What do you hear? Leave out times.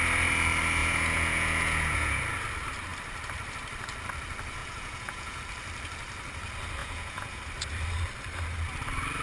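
Honda CBR250R single-cylinder engine running at a steady cruise under wind rush.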